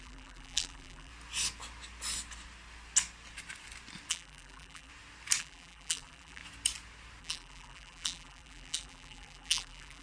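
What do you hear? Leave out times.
Crisp, irregular cracks and clicks of crunchy deep-fried small birds being torn apart by hand, with a steady low hum underneath.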